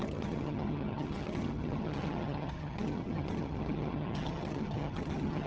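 Aerial fireworks going off: a rapid, irregular run of sharp bangs and crackles from bursting shells, over a continuous low rumble.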